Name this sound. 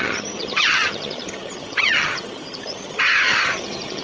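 waves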